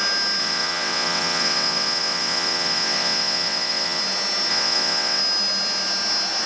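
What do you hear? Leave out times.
Homemade CNC milling machine's spindle running with an end mill cutting a metal plate: a steady high whine over cutting noise.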